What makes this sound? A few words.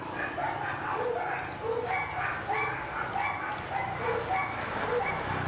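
dog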